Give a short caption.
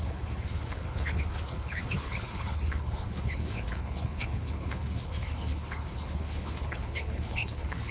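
A small flock of young pullets peeping and chirping: many short, high calls scattered irregularly, over a low steady background rumble.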